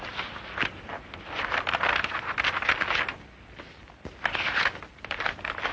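Loose sheets of paper rustling and shuffling as they are leafed through by hand, in irregular bursts with a few light knocks.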